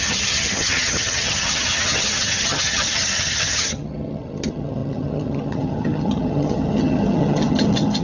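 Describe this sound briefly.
Compressed air blowing into the opened Logitech G903 mouse to clear out debris.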